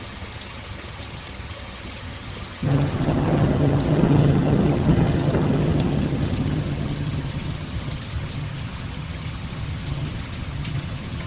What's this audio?
Sudden thunder during a tropical storm. Recorded in Kuala Lumpur, Malaysia, with a Zoom H6.